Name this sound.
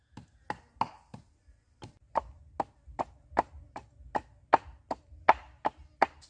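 knife chopping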